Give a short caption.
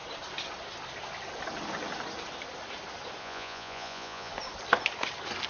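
Steady trickling and splashing of pool water.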